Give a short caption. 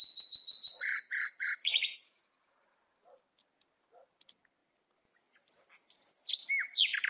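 A songbird singing two phrases made of high whistled notes and rapid trills.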